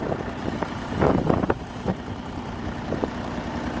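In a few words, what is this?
tractor engine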